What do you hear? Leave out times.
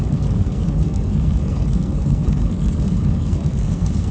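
Steady low road and engine rumble inside a car driving on a snowy, slushy road.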